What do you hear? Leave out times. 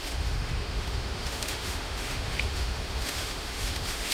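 Leafy longan branches rustling in bursts as fruit clusters are handled and picked off by hand.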